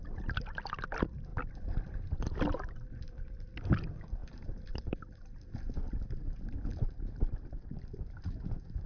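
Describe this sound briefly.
Underwater sound heard through an action camera's waterproof housing: a steady low, muffled rush and gurgle of moving water, with frequent short knocks and clicks.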